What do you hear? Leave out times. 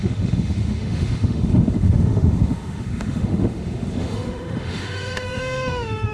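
Ultrafly Outrage 3D model biplane's motor and propeller in flight, a steady high whine.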